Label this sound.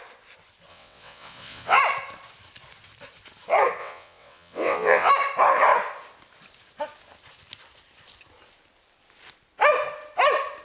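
dog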